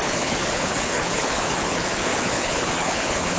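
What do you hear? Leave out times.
Firecrackers and fireworks going off without a break, their bangs and crackles blurring into one steady, loud wall of noise.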